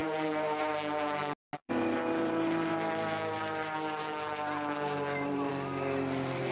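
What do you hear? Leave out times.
Piston engines and propellers of aerobatic biplanes in flight.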